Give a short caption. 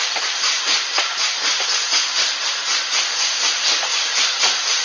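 Steam locomotive Flying Scotsman, an LNER A3 three-cylinder Pacific, working a train, its exhaust beats coming in a quick, even rhythm over a steady hiss, heard from an open carriage window.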